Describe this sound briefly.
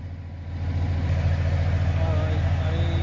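Semi truck's diesel engine idling steadily.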